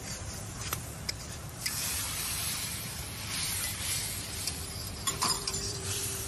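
Spiced onion masala sizzling in a large metal pot on a wood-fired clay stove while it is stirred with a metal ladle, the ladle clinking sharply against the pot several times, mostly in the second half, over a steady low rumble. The masala is being fried down (kosha).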